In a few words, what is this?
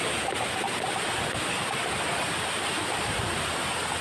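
ambient noise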